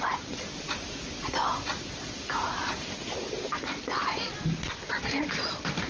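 A person whispering softly in short breathy phrases, with one sharp click a little before the end.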